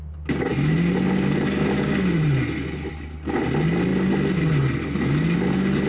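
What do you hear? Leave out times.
Electric mixer grinder running in bursts, grinding rice, dal and water into idli batter in its steel jar.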